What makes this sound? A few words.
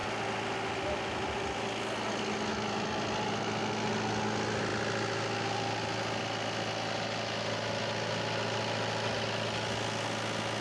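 generator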